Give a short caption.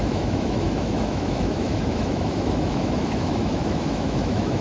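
River in flood rushing over rocks: a steady, loud rush of fast-flowing water.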